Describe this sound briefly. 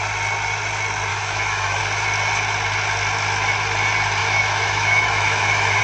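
Diesel tractor engine running under load while pulling a disc harrow through the soil, growing steadily louder as it draws near.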